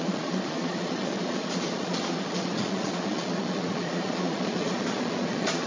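Steady droning hum with a hiss under it, broken by a few faint, short high clicks about two seconds in and again near the end.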